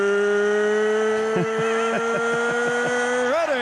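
A male ring announcer's voice holding one long, drawn-out shout of the word "ready", creeping slightly upward in pitch. The shout drops away near the end, over a hubbub of arena crowd noise.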